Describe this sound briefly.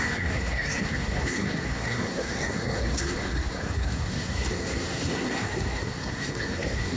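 Outdoor street background noise: a low, steady rumble with a few faint scattered clicks.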